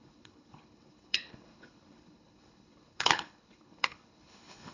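Clinks and knocks of a child's feeding bowl and high-chair tray being handled at a meal: a short ringing clink about a second in, a loud cluster of knocks around three seconds in, and another knock soon after, then a soft rustle near the end.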